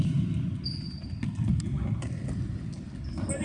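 Futsal play in an echoing sports hall: thuds of the ball being kicked and bounced on the floor, a couple of short high shoe squeaks, and players' voices calling.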